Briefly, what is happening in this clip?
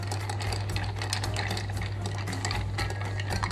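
Bar spoon stirring ice cubes in a glass mixing glass: a continuous, rapid, irregular clinking of ice and spoon against the glass, over a steady low hum.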